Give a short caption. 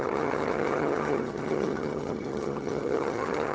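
Muffled, steady rumble of a mountain bike's tyres rolling fast over a leaf-covered dirt trail, mixed with wind rush, with a few faint knocks.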